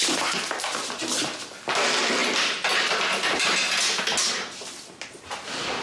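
Two men fighting: strained grunts in the first couple of seconds, then scuffling, clattering and knocks as furniture and objects are shoved and knocked about.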